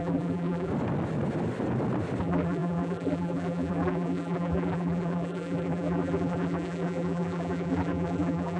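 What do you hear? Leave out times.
Moving passenger train heard from an open carriage window: a steady rush of wind on the microphone over the rumble of the carriages on the track.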